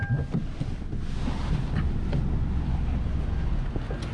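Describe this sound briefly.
Outdoor wind buffeting the microphone over a steady low rumble.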